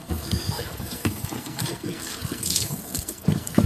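Wind and water noise on a small fishing boat at sea, with irregular low knocks from movement on board, the loudest near the end.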